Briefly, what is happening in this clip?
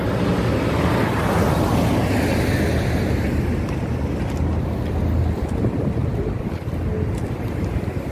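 Wind buffeting the microphone over steady road noise.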